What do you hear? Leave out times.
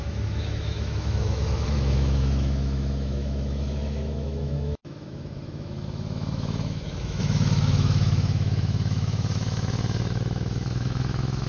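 Motorcycle engines as bikes ride one after another through a tight hairpin bend, in short sections that end in abrupt cuts. In the longest section the engine note falls as the bike slows into the bend.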